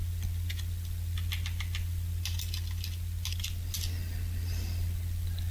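Keys being typed on a computer keyboard in short, irregular clicks, over a steady low electrical hum.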